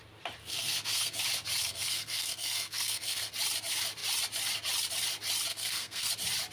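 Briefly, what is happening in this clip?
Abrasive paper on a hand-held sanding block rubbed back and forth over an engine block's deck surface, cleaning the head-gasket face.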